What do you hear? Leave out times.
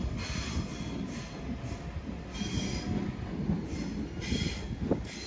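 Sydney Trains double-deck electric train running past over curved track and points, a steady low rumble with high-pitched wheel squeal that comes and goes again and again.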